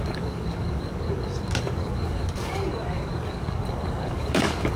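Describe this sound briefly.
Sharp cracks of rattan sword blows landing in armoured sparring.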